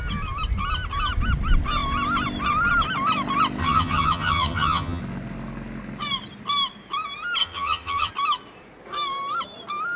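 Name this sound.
waterbirds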